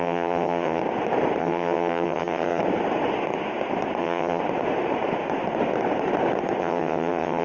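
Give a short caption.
Fireworks display.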